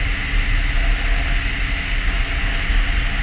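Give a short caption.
Snowmobile at steady speed, heard from the rider's own sled: a loud, constant hiss of engine, track and wind noise, with a fluttering low rumble of wind on the microphone.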